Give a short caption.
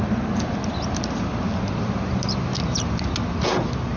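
Long-handled scraper blade pushed along a bus's painted steel side, peeling off vinyl decal lettering: quiet scraping broken by sharp clicks and knocks of the blade and handle on the metal.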